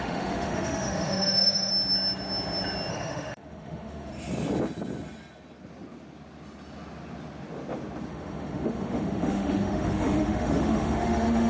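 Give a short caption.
Kansas City Southern de México diesel-electric freight locomotives rolling slowly past, engines running, with high steady wheel squeal over the rumble of the wheels on the rails.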